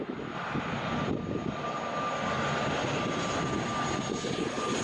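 Twin-turboprop airliner on final approach coming in low toward the listener: a steady high whine over a dense engine and propeller rush that grows slowly louder.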